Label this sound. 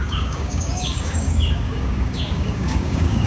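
bird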